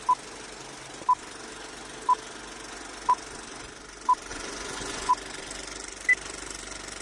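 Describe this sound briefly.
Film-leader countdown sound.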